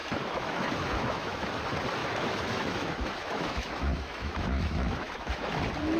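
Hippopotamuses fighting in shallow water: heavy splashing and churning water, with low rumbling surges as the bulls lunge at each other.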